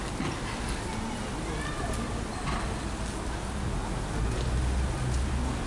Sonyachnyy Bulʹvar, Slavutych, Kyivska oblast, Ukrajina - Humming power line vs crashing cockchafers in the housing estate
Kyivska oblast, Ukraine